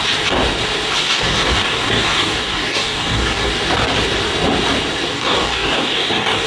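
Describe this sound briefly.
Clothes and a fabric backpack being handled and packed: irregular rustling with a few light knocks, over a steady background hiss.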